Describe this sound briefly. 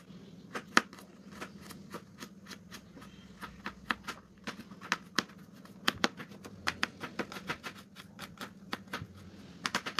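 Kitchen knife chopping quickly on a plastic cutting board, a long run of sharp taps, mincing wood ear mushroom, garlic and spring onion.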